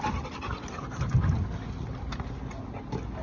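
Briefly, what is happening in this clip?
Large dogs panting close by, with scattered small clicks and a few loud low thuds.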